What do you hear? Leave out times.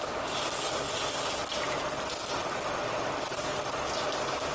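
Liquid poured off a metal spoon into a glass measuring jug, with a few light clicks of the spoon and bottle against the glass over a steady soft hiss.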